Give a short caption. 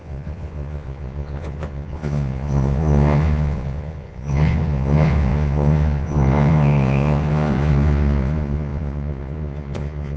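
Air-cooled VW flat-four, rebuilt to 1800cc, accelerating hard through the gears, heard from inside the car.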